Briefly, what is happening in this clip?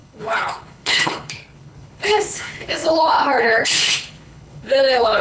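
Hammer striking a masonry chisel to chip old ceramic tile off a countertop.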